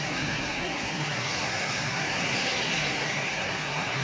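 Twin turbofan engines of an Airbus narrowbody jet running at taxi power as it rolls toward the listener: a steady jet rush with a low hum underneath, swelling slightly about halfway through.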